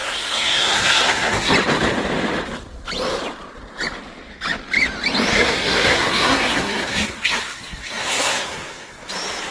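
Arrma Kraton electric RC monster truck driving in soft, wet snow: motor whine and tires churning through the snow, rising and falling in bursts.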